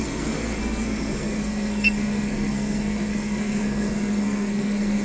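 Car engine running steadily at a raised idle of about 1,900 rpm, a constant hum. Two short beeps from the OBD scanner's keys, about two seconds in and near the end.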